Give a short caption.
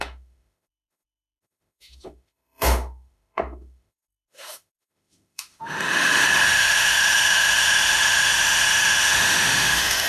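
A few sharp hammer taps on a centre punch marking a metal plate.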